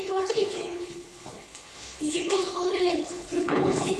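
A child's voice speaking in short phrases, with one sharp knock about three and a half seconds in.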